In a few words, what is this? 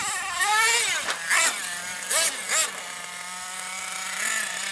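nitro RC engine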